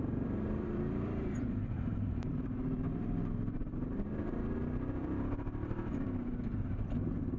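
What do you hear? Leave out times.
A 1983 GMC pickup's 305 V8, fed by a Rochester Quadrajet carburetor, running under way and heard from inside the cab, its note rising and falling with the throttle. It is running okay on a test drive after the carburetor's vacuum break was replaced.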